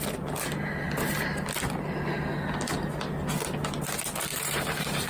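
Clear plastic sheet protectors rustling and crinkling as they are handled, with scattered light clicks and taps.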